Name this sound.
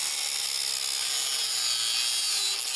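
hammer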